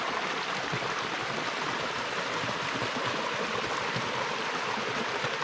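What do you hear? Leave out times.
Small rocky mountain creek running and splashing over stones in a steady wash of water.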